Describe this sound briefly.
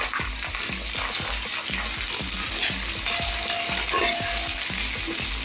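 Sliced onions hitting hot oil in a wide aluminium uruli and frying with a steady sizzle as a spatula stirs and scrapes them. The spatula now and then strikes the metal pan, giving short ringing tones.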